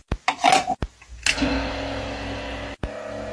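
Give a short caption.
A few sharp clicks.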